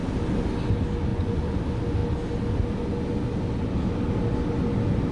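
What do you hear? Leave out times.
Automatic tunnel car wash heard from inside the car: a steady low rumble with a faint steady hum.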